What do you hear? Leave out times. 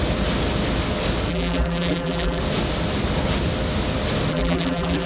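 Sheet-fed offset printing press running: a loud, steady mechanical noise with a faint steady hum in it.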